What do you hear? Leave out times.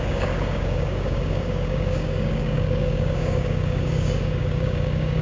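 Kawasaki Ninja ZX-6R's inline-four engine running at a steady speed under way, with wind rushing over the microphone.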